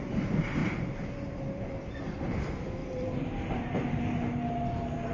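Seoul Subway Line 4 train heard from inside the car while running: a steady low rumble from wheels and running gear, with a thin whining tone that drifts slowly lower, then a second, higher whine coming in about four seconds in.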